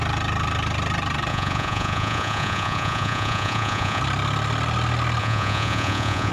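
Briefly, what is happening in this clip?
Swaraj 855 FE tractor's three-cylinder diesel engine running under load as it hauls a loaded trolley up a soft dirt slope.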